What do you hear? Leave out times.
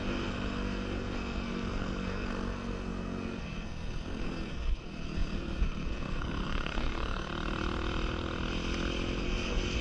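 Dirt bike engine running steadily at trail speed, heard close up, with wind rushing on the microphone.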